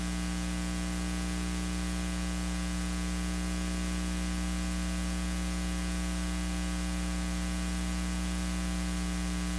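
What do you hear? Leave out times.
Steady electrical hum with a stack of overtones under an even hiss; no other sound.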